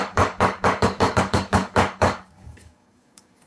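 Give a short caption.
Hammer striking small metal jewellery pieces on a steel bench block in a fast, even run of blows, each with a short metallic ring from the block.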